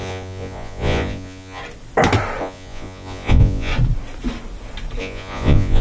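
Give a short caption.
Handling noises: a string of clunks and knocks as metal parts and tools are moved about.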